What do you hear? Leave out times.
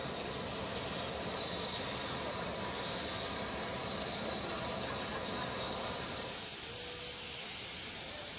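Steam hissing steadily from a rebuilt West Country class steam locomotive, a Bulleid Light Pacific, as it moves slowly.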